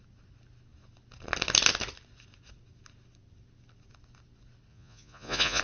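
A deck of tarot cards being shuffled in two short bursts of rapid card flicking, one about one and a half seconds in and one near the end.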